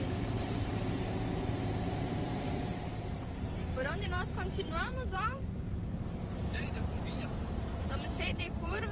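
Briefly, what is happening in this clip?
Scania 113H truck's inline-six diesel engine running steadily under way, heard from inside the cab with road noise.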